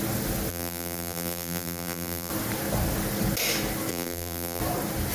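Greens steaming quietly in an aluminium kadhai over a gas flame: a faint steady hiss with a low hum underneath. One sharp metallic clink comes about three and a half seconds in.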